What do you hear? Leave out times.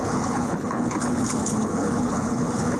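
Diesel engine of a John Deere tracked log loader running steadily under load as its grapple works brush and logs.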